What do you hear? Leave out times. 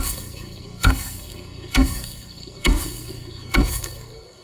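A long wooden pestle pounds rice grain in a hollowed-log wooden mortar.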